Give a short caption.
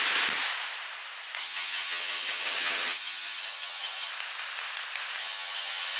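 Massed automatic-weapons fire from many machine guns at once, heard as a dense, unbroken crackle of rapid shots with a few sharper cracks standing out.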